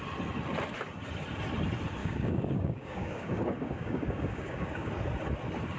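Motorcycle running along a rough road: a steady, fluctuating low rumble of engine and road noise.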